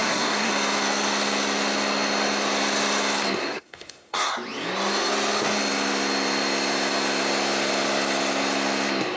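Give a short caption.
Electric pressure washer (Kärcher K1700 Cube) running steadily under load while feeding a foam cannon: a motor-and-pump whine over the hiss of the foam spray.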